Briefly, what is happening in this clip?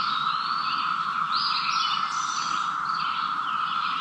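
Chorus of singing insects, which the uploader calls cicadas: many short, repeated chirping pulses over a steady, even hum.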